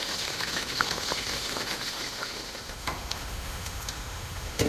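Chicken feet deep-frying in a wok of hot oil: a steady sizzle with scattered crackles, easing off a little in the second half.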